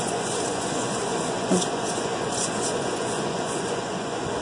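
Papery garlic skins crackling as cloves are peeled and handled by hand: a few faint crisp ticks over a steady hiss, the sharpest about one and a half seconds in.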